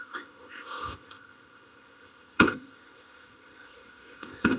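Clicks at a computer: a few faint single clicks, a sharper one in the middle, then a quick run of several clicks near the end.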